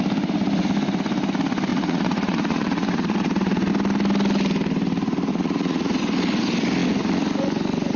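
Royal Enfield Classic 350 motorcycle's single-cylinder engine running loud and steady.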